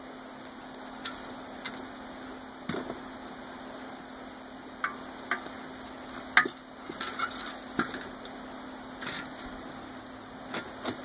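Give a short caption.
Burning logs crackling in a metal fire pit: scattered sharp pops and snaps over a steady hiss.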